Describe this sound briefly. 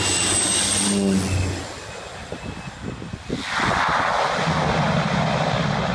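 Single-engine propeller bush plane flying low overhead: loud engine and propeller noise that builds to a peak as it passes over, dips.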